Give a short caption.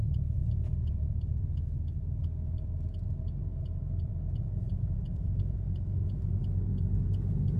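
Car driving, heard from inside the cabin: a steady low rumble of engine and road noise.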